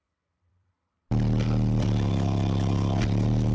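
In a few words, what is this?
car subwoofer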